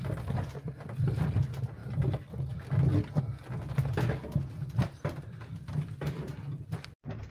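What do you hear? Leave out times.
A long wooden paddle beats and stirs a thick, sticky sugar-and-egg-white halva mass in a large metal cauldron. It makes a continuous run of low squelching strokes, with the paddle scraping against the pot's sides.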